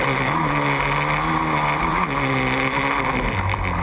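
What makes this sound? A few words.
ATV engine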